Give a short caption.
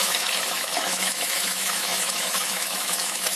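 Hot oil sizzling and crackling steadily as breadcrumb-coated slices of cornflour halwa deep-fry in a kadai.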